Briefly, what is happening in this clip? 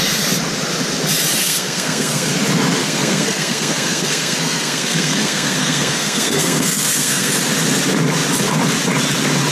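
Small stream running steadily over rocks into a pool, an even rushing hiss.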